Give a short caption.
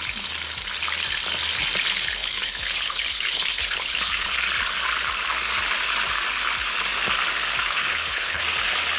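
Whole milkfish sizzling in hot oil in a wok as more fish are laid in.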